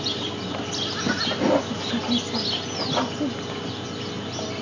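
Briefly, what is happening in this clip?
Many short bird chirps scattered throughout, over a steady hum, with occasional clicks and knocks.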